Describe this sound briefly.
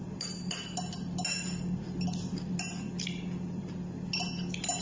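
Close-up eating sounds of fried chicken and rice eaten by hand.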